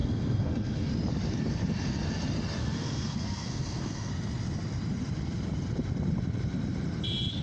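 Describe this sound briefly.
Cargo truck's engine and road noise, a steady rumble heard from the moving cab, with high horn blasts.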